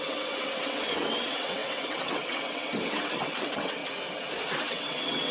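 Roborock S7 MaxV Ultra robot vacuum returning to its dock: a steady mechanical whir from its motors, with a run of light clicks about two and a half to three and a half seconds in as it turns and backs onto the dock.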